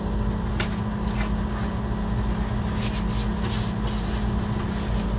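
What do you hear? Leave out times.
Steady low background hum, with a few light clicks and rustles of gloved hands setting a plastic syringe down on a paper towel.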